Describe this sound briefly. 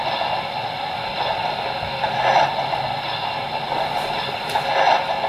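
The sound system of a model MTH RailKing Alaska Railroad 0-6-0 steam switcher playing standing-locomotive steam sounds.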